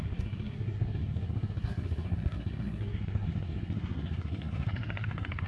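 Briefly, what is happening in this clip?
An engine running steadily, a low hum that holds the same pitch throughout.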